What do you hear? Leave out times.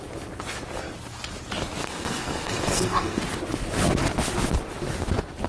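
Camo fabric FUNHORUN pop-up ground hunting blind being handled and pulled open by hand.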